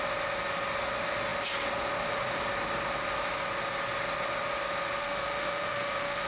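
Steady background hum with a constant high-pitched tone over a faint hiss, and a single light click about one and a half seconds in.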